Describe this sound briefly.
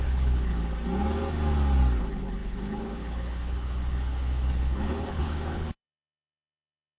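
A car engine starting and revving, a deep rumble that rises and falls in pitch a few times.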